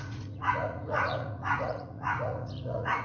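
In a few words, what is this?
dog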